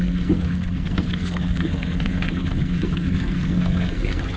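Bow-mounted MotorGuide electric trolling motor running with a steady low hum, with faint irregular ticks over it.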